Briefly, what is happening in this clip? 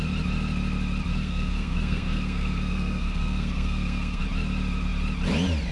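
Triumph Tiger 800's three-cylinder engine idling steadily just after being started.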